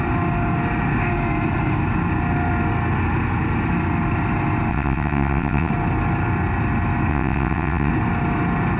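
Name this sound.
lawn mower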